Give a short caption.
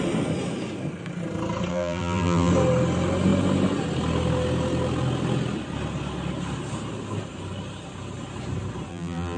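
JCB 4DX backhoe loader's diesel engine running and revving up and down in repeated swells as it works the hydraulics to lift and dump the front loader bucket.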